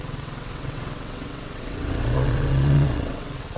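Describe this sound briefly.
BMW G 310 GS single-cylinder engine running low, with three short throttle blips while the bike is turned around on a slope.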